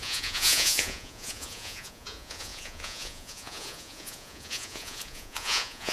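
Adhesive-backed polyurethane foam handlebar tape being pulled off and wound snugly around a drop handlebar by gloved hands: irregular rustling, crinkling and peeling noises. The loudest come about a second in and again near the end.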